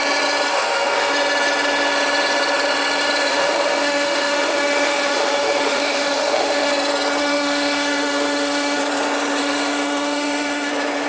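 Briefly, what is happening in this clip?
Winch motor of a hinged-mast lowering system running steadily, a constant whine as it pays out cable and lets the mast down.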